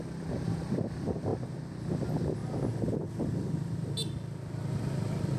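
Vehicle engines running in slow street traffic, a steady low drone with wind buffeting the microphone. A short high-pitched toot comes about four seconds in.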